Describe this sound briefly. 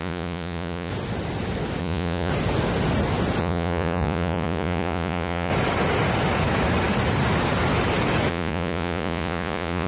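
Sea surf washing up a sandy beach.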